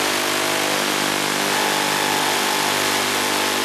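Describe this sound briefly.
Steady hiss with a buzzing hum from an analog FPV video link's audio channel.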